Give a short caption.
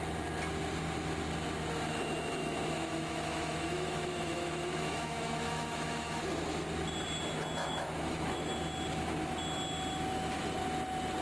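Sany SR150C rotary piling rig's diesel engine running steadily.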